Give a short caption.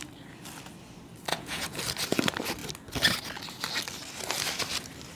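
Foil and paper chocolate-bar wrappers crinkling and tearing as they are peeled off by hand, with sharp crackles at irregular intervals.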